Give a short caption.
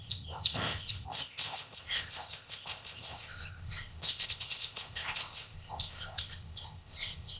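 Velvet-fronted nuthatch calling.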